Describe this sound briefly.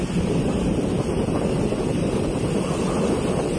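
Steady wind rushing over the microphone of a camera riding along on a road bike at speed.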